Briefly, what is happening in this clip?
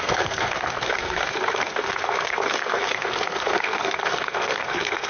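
Crowd applauding: dense, steady clapping with no break.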